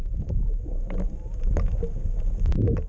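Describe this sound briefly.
Water sloshing and rumbling around an action camera held underwater, muffled.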